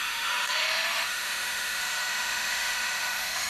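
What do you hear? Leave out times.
A steady buzzing tone made of several evenly spaced pitches.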